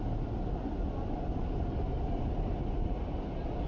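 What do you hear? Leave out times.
MTR East Rail Line R-train, an electric multiple unit, rumbling steadily as it runs into the station platform.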